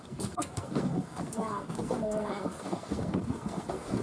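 Wind on the microphone and sea noise aboard a small fishing boat, with a few sharp clicks in the first second and indistinct voices talking in the middle.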